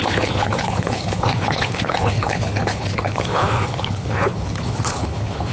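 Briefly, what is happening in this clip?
Boxer mother licking a newborn puppy clean and chewing at its amniotic sac.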